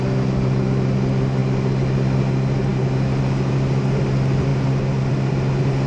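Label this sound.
jet ski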